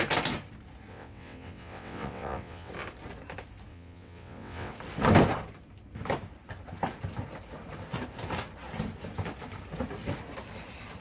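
Handling noise of boxes and things being moved about: scattered rustles, scrapes and light knocks, with one short louder burst about five seconds in.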